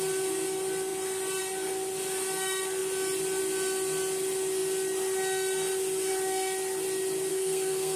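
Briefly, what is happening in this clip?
CNC router spindle running at a steady high-pitched whine while its bit carves into a wooden board, with a hiss of cutting underneath.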